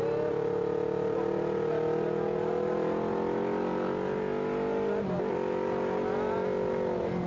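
Two-cylinder Yamaha R25 engine in a modified Vixion motorcycle, running under way with a steady note. The pitch climbs slowly, dips briefly about halfway through, then holds steady again.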